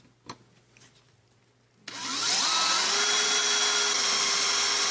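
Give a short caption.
A cordless drill boring holes through a wiper-motor mounting bracket and an aluminum adapter plate.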